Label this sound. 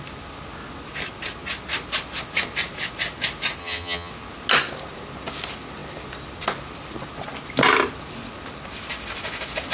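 paintbrush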